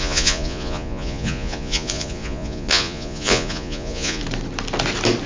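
Utility knife slitting a foam packing sheet, with the foam rustling and tearing as it is pulled open, and a few sharp clicks, two of them close together about three seconds in.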